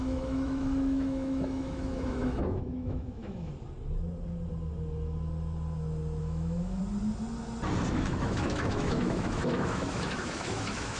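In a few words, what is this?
garbage truck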